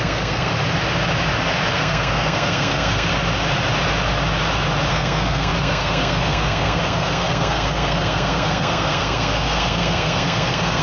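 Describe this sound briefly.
Twin Rolls-Royce Trent 892 jet engines of a Boeing 777-300 running at taxi power.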